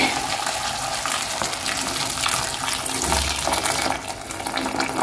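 Water poured into a hot pan of browned chicken, the pan sizzling with a steady hiss and small crackles.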